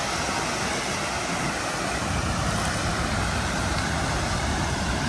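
Wind buffeting the phone's microphone as a low, uneven rumble over a steady outdoor rush, growing stronger about two seconds in.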